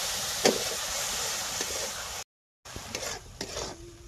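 Wet masala mix sizzling loudly as it hits the hot oil and dry fish in an iron wok, with a sharp clink about half a second in. After a brief break about two and a half seconds in, quieter scraping and clicking of a metal spatula stirring the mixture in the wok.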